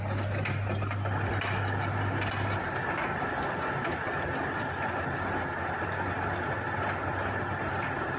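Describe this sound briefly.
A machine running steadily with a whir and a light rattle.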